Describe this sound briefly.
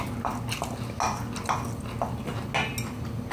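Bibimbap being eaten: chewing.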